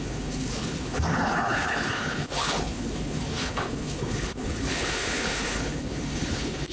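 A man breathing out hard a few times through the nose while stretching, the first and loudest breath about half a second in.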